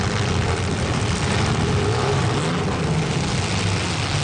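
Engines of several compact demolition derby cars running together in a steady low drone.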